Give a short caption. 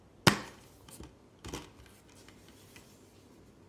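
Plastic Blu-ray cases being handled: scattered sharp clacks as they are picked up, set down and knocked together, with light rubbing and scraping in between.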